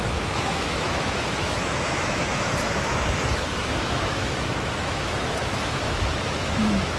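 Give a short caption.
Steady rushing noise of the Baatara Gorge waterfall plunging into the limestone sinkhole, with a low rumble of wind on the microphone.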